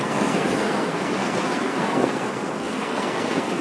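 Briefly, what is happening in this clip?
Small lake waves lapping and washing steadily along the shoreline, an even rushing noise with no distinct splashes or clicks.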